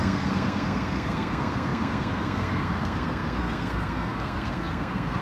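1984 Kenworth truck's V8 diesel engine idling steadily, with a few faint bird chirps.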